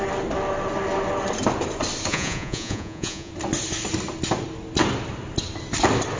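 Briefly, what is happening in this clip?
Automatic wire-forming and welding machine running: a steady hum under repeated sharp clacks and short hisses of air from its pneumatic cylinders as it bends and welds wire into oval rings.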